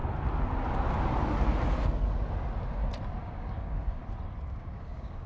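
A car passing on the road: its tyre and engine noise swells to a peak about a second and a half to one and a half seconds in, then fades away. Underneath is the steady low rumble of the stroller rolling along the concrete shoulder.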